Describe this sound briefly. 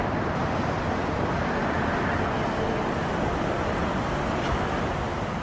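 Steady loud roar of engine noise mixed with wind.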